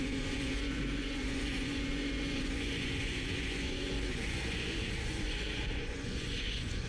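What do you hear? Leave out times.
Arctic Cat snowmobile engine running at high, steady revs.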